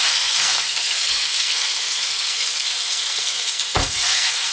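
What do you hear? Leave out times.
Pork hocks searing in hot rapeseed oil in a roasting pot: a steady sizzle starting as the meat goes in.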